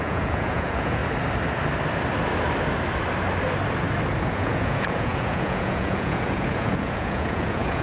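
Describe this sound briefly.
Steady city road traffic: cars, vans and trucks running around a busy roundabout, heard as a dense, even rumble.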